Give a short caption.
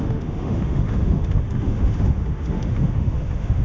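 Wind buffeting a helmet camera's microphone as a mountain bike rolls fast down a gravel dirt road, a steady low rumble with a few faint clicks from the tyres on loose stones.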